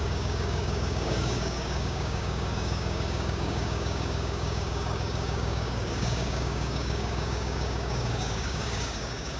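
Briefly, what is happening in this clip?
Zetor 3011 tractor's diesel engine running steadily, its low note shifting a few times.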